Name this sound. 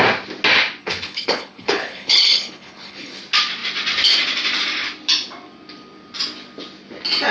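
dishes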